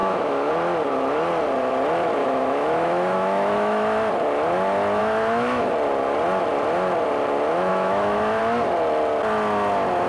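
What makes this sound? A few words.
model engine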